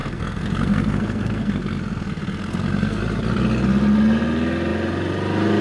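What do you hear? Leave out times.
Toyota Corolla KE35's engine and exhaust, loud, heard from inside the moving car.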